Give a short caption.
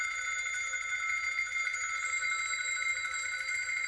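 Small hanging bells on a percussion rack ringing together, several pitches overlapping in a continuous metallic ring.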